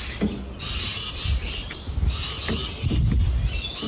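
Muffled knocks and rubbing as a mailbox is pushed into a cut-out in a hollow PVC fence panel, the loudest knocks about two and a half seconds in.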